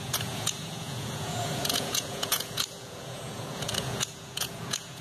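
Flint spark lighter struck repeatedly against an oxyacetylene torch nozzle: about ten sharp clicks at irregular intervals, with the torch not yet lit.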